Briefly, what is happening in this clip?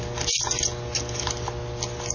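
Small metal linkage parts clicking and rattling against a Carter AFB carburetor body as it is handled and the linkage fitted.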